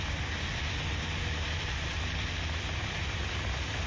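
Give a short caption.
Steady rush of wind over a roof-mounted action camera on a NASCAR-style stock car at racing speed, with the car's V8 engine running as a low drone underneath. The engine note stays even, with no clear lift off the throttle.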